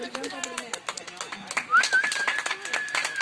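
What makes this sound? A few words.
spectators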